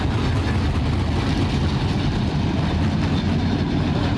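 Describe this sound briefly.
A field of dirt late model race cars' V8 engines rumbling together at low, steady speed, the cars rolling around the track under caution.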